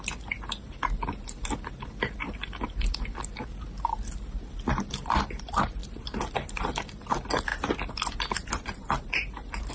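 Close-miked mouth sounds of eating thick wet clay paste: sticky smacking and chewing in a dense, irregular run of small clicks, with one sharper snap about five seconds in.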